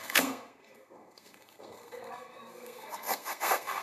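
A cleaver cutting down through a whole napa cabbage on a cutting board, splitting it for kimchi. There is one sharp cut about half a second in, then a quick run of crunching, rasping strokes through the stem and leaves near the end.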